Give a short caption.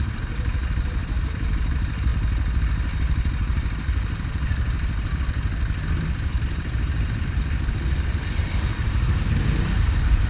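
Motorcycle engine idling in stopped city traffic.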